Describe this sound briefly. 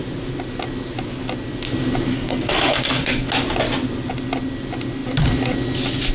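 Handling noise: rustling, clicking and clattering as the PVC torpedo body of an RC bait boat and its transmitter are handled.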